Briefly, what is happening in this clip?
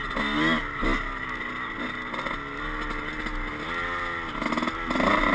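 Dirt bike engine heard from on the bike while riding, its pitch climbing again and again as the throttle is opened and dropping between gears.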